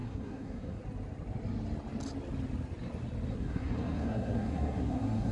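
Lamborghini Huracán's V10 engine running steadily at low revs as the car rolls slowly, a deep rumble with no revving.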